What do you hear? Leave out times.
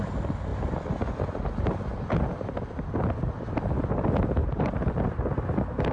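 Heavy wind buffeting on the microphone and road noise from a car at speed, crackling with sudden knocks.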